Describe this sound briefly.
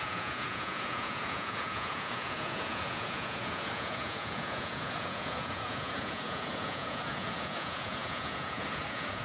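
Waterfall and the white-water torrent below it, roaring steadily and loudly without a break.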